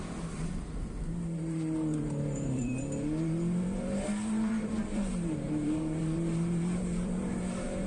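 Nissan Sentra B13's four-cylinder engine fitted with a high-flow air filter, heard from inside the cabin while driving. Its hum dips and rises in pitch as it pulls, drops suddenly about five seconds in, then holds steady.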